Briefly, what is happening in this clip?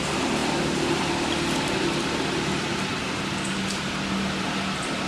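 Steady outdoor background noise.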